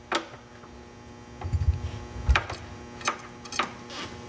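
A steady electrical mains hum with a few sharp clicks and soft low knocks, from the ATV's rear brake being pumped to push the caliper pistons out.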